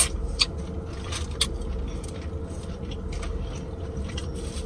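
Mouth sounds of someone eating shellfish by hand: a run of short, sharp smacking and sucking clicks, with some crinkling of a plastic bag. A steady low hum of the car cabin runs underneath.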